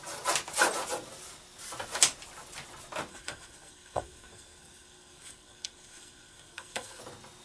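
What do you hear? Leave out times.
Aerosol can of expanding flotation foam spraying into a float tube.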